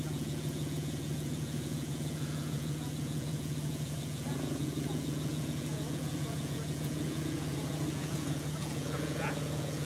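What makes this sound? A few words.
car engine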